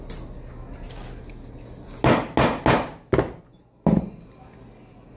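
Five sharp metallic knocks, steel tools struck on steel while sharpening cuticle nippers at a metal workbench. Four come in quick succession about two seconds in, and the fifth follows alone about a second later.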